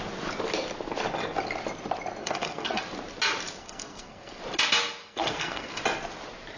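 A handbag being handled: light metal clinks and rattles of its fittings and contents, mixed with rustling. The clinks come irregularly, loudest around the middle, and die away near the end.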